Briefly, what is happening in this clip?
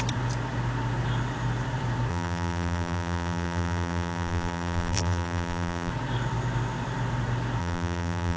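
A loud, steady low drone with hiss over it, unchanging throughout.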